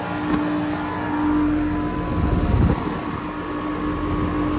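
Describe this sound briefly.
Outdoor air-conditioning condenser running, its fan turning with a steady, even hum.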